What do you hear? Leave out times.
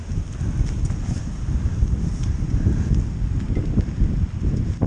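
Mountain bike rolling over a dirt trail, an irregular rumble and rattle of tyres and frame with wind buffeting the camera microphone.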